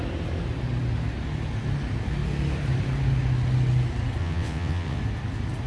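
Road traffic rumble from a nearby city street, with one vehicle's engine hum growing louder to a peak about three and a half seconds in and then easing off.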